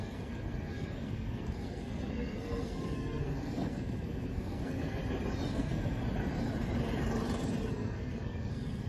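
Double-stack intermodal well cars rolling past at speed on a curve: a steady loud rumble and clatter of steel wheels on rail, with faint intermittent wheel squeal.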